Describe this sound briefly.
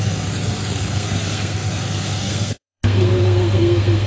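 Kitchen tap running onto watercress in a wire-mesh strainer over a steady low hum.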